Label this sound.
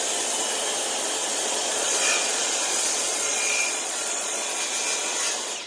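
circular saw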